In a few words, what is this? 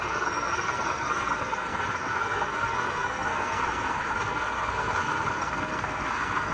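helicopter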